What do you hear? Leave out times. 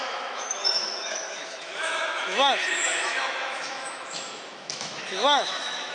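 Indoor futsal being played on a wooden gym floor: players' voices echo through the large hall, with thuds of the ball being kicked and bouncing.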